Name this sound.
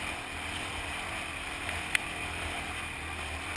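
off-road vehicle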